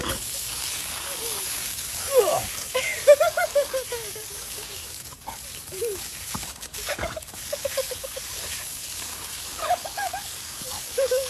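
Lawn sprinkler spray hissing steadily while a Doberman snaps at the water jets, giving short, wavering high-pitched whines in bursts, with a few sharp clicks along the way.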